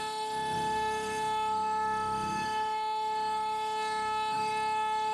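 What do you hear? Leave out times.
Train horn held in one long, steady blast.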